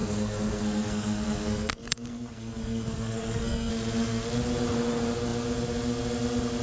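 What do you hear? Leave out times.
FPV quadcopter's four brushless motors (Multistar 2213-980) spinning 9x4.7 Gemfan props, a steady multi-tone hum with a high whine above it.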